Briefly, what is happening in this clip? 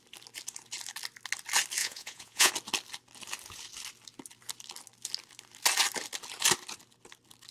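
Foil wrappers of 2014-15 Prism basketball card packs being torn open and crinkled by hand, in irregular crackling bursts.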